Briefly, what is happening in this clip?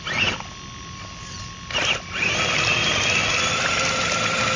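Electric motor and drivetrain of a radio-controlled scale crawler truck whining as it drives through mud. Two short blips of throttle come first.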